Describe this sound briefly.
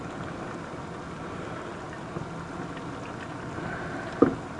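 Shrimp in a skillet of butter and white-wine sauce simmering with a faint, steady sizzle and bubble as tongs turn them.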